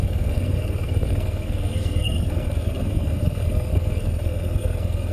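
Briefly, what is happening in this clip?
Motorcycle engine running steadily as the bike rides along at an even pace.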